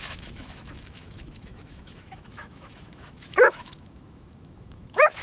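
A dog at play giving two short, high-pitched barks about a second and a half apart.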